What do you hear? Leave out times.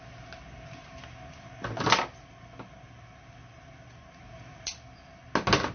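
Hands handling paper, lace and other craft materials on a tabletop, making a few scattered knocks and taps over a steady faint hum.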